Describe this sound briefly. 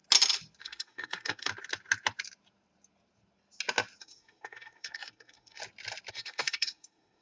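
Small screws being undone and lifted out of a laptop's plastic bottom case: bursts of quick, sharp clicks and light metallic rattles, with short pauses between them.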